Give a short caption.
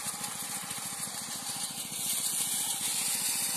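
Engine-driven rice thresher running steadily with a fast, even pulsing, its drum threshing rice stalks as bundles are fed in.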